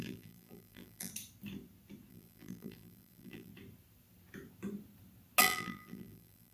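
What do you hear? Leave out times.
A wrench tightening a nut on a metal air-horn mounting post: a run of faint, irregular metal clicks and ticks.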